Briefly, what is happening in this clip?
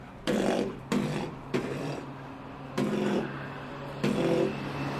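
Solo beatboxing.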